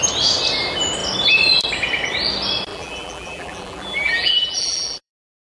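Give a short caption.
Several songbirds singing: a mix of short whistled notes, chirps and trills over a faint outdoor hiss.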